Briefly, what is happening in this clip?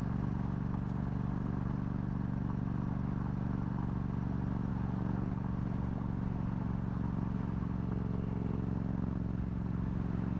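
Yamaha MT-07 motorcycle's parallel-twin engine, fitted with an Akrapovic exhaust, running at a steady speed as the bike is ridden along a dirt road.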